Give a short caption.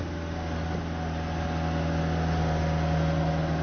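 Bobcat 751 skid steer's Peugeot four-cylinder diesel engine running steadily while the machine drives and turns, with a fainter higher whine wavering in pitch over the engine note.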